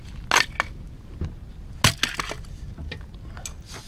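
An axe chopping a short log stood on end, splitting it apart. A splintering strike comes about half a second in, then a single sharp chop about two seconds in, which is the loudest.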